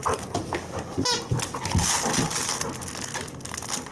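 A Bernese Mountain Dog mouths and tugs at a plush toy held in a hand, making the toy rustle and crinkle with several short soft strokes. There is one brief squeak about a second in.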